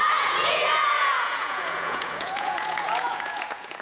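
A huddled women's futsal team shouting a cheer together in high voices, followed from about halfway through by a scatter of sharp claps as the shout dies away.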